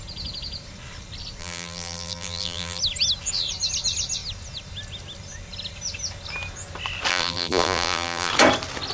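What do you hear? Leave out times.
Songbirds chirping and singing in repeated short trills, over a low outdoor rumble.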